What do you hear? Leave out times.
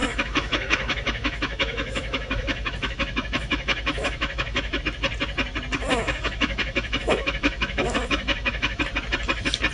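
Collie mother nursing her week-old puppies, panting fast and steadily; the panting is faint.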